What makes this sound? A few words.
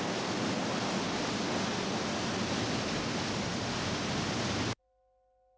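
waterfall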